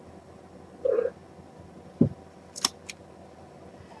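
A young kitten's short, faint mew about a second in, then a soft bump and two light clicks near the end.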